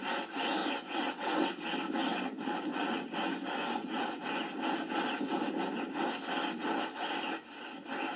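Long-handled deck brush scrubbing a ship's deck in quick, repeated back-and-forth strokes.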